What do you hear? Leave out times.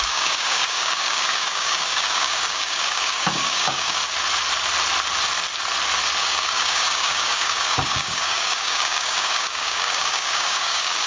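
Food frying in a pan: a steady sizzle, with the repeated clicks and scrapes of a spoon stirring against the pan.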